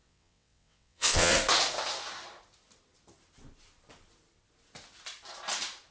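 Slingshot rifle shooting a steel fishing dart from its rubber power band into a door at close range: one loud, sharp crack about a second in, the shot and the strike on the door running together, ringing away over about a second. A few faint knocks follow.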